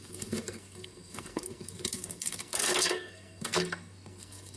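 Ice being scraped and broken off by hand from the metal cooling fins of an RV refrigerator: scratchy crackling with a few sharper cracks, the loudest about three seconds in.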